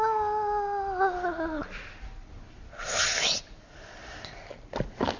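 A person's voice holding a hummed or sung note, which sags in pitch and stops about one and a half seconds in. A short, loud hiss follows, and near the end come quick wet squelching clicks of thick, foamy shaving-cream slime being stirred with a spoon in a plastic bowl.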